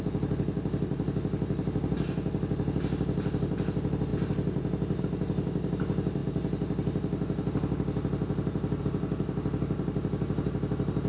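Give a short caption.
Customised Yamaha Majesty 4D9 big scooter's engine idling steadily, with a few faint clicks.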